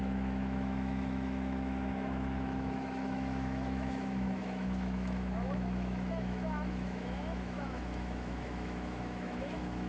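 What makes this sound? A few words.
motorboat engine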